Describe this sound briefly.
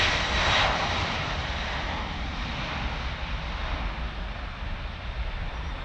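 Boeing 767 jet engines spooling up to takeoff thrust.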